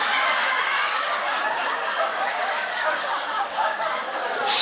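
Sitcom laugh track: many people laughing and chuckling together, with a short hissing burst near the end.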